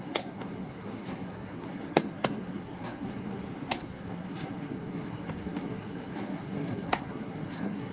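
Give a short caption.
Steady room hum with scattered light clicks and taps, a dozen or so short sharp ones spread unevenly through it.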